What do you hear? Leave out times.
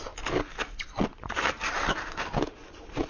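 Close-miked chewing of crushed ice with passion fruit pulp: dense, irregular crunching and crackling, with a metal spoon scraping and scooping into the ice between bites.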